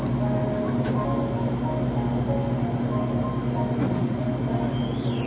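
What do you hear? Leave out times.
Steady low hum of shop equipment running.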